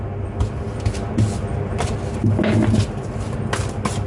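A deck of oracle cards being shuffled by hand: a run of soft card rustles and light clicks, with a louder flurry about two and a half seconds in.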